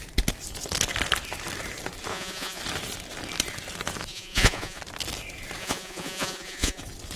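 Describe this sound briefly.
Reformed gym chalk crushed and crumbled between the fingers: dry, gritty crunching and crackling, with a few louder snaps as chunks break apart.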